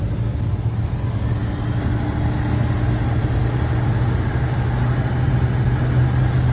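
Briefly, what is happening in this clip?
Car interior noise while driving on a wet road.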